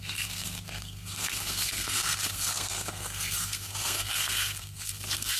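Crinkling and rustling of a thin black plastic seedling tray of pansies being handled and lifted with a gardening glove, with a sharp click almost one and a half seconds in.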